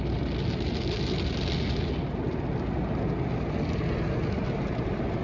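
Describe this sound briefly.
Automatic tunnel car wash heard from inside the car: a steady low rumble and swish of spinning cloth brushes and water spray washing over the body and glass.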